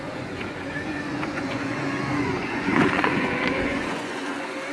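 Segway personal transporter's electric drive whining, its pitch sliding down and back up as the speed changes. Scattered clicks from the tyres run under it, and a brief louder rush of noise comes about three seconds in.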